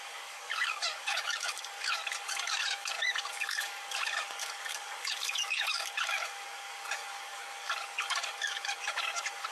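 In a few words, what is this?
marker pen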